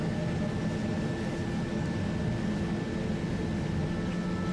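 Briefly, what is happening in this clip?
Interior ride noise of an SWP/SIG/BBC Be 4/10 tram under way: wheels rolling on rail and the drive humming.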